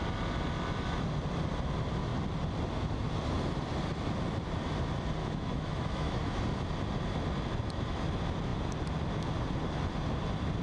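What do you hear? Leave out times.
Wind rushing over the camera and road noise from a BMW K1300R motorcycle cruising at highway speed on a wet road, its inline-four engine holding a steady drone underneath.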